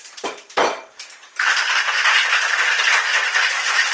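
Ice dropped into a metal cocktail shaker tin with a few sharp knocks. Then, about a second in, a steady hard rattle of ice as the cocktail is shaken in a Boston-style shaker.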